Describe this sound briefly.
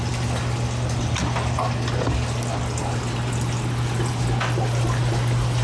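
Reef aquarium's circulation running: water trickling and dripping in the filtration below the tank, with scattered drip clicks over a steady low pump hum.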